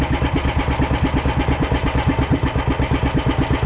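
A freshly overhauled fishing boat engine running steadily with an even chugging beat of about nine pulses a second. It is on a test run after being rebuilt, and the owners take its sound as the sign that it is back in good running condition.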